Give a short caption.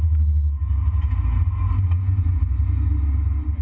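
Toyota Corolla race car's engine heard from inside the cabin, running at low revs with a deep steady note.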